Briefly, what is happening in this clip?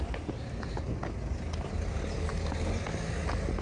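A child's plastic-wheeled kick scooter rolling on asphalt pavement, with footsteps: irregular light clicks and scuffs over a steady low rumble.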